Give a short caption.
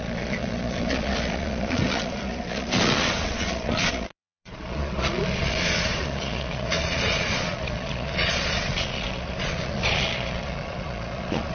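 Tracked mini loader's engine running steadily, with the scrape and crunch of a shovel working into gravel and a few sharp knocks.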